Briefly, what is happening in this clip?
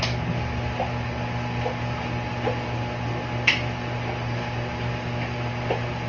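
A few light clicks and taps as a broom is worked over a tiled floor.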